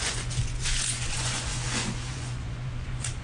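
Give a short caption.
A foil trading-card pack wrapper being torn open and crinkled by hand, in several short crackling bursts.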